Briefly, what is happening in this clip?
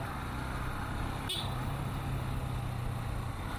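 A vehicle engine running, a loud low drone whose pitch shifts a few times.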